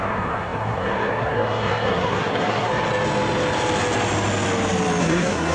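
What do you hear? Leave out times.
Twin-engine turboprop aircraft passing low overhead on landing approach.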